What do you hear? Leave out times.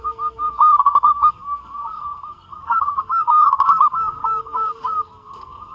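Zebra dove (perkutut) singing.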